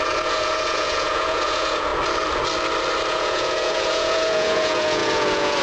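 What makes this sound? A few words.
steam whistle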